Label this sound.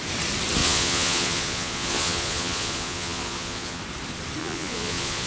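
wind in grass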